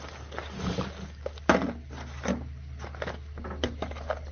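Rummaging through a fishing tackle bag: irregular clicks and knocks of lures and tackle being moved about, the loudest just under two seconds in.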